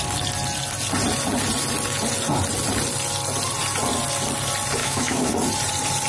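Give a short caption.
Katla fish steaks frying in a little hot oil in a pan, a steady sizzle, with a few light knocks of a steel spoon against the pan as the lightly fried pieces are lifted out.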